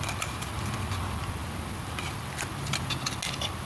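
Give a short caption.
Soft handling rustle and small plastic clicks as a camera lens is turned over in the hands.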